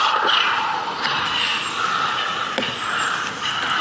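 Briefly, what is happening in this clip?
Wild turkey gobbling.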